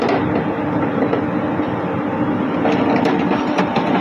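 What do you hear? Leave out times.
A screw being backed out of the plastic casing of a Sharp dehumidifier with a screwdriver: a steady mechanical whirr with a few sharp clicks.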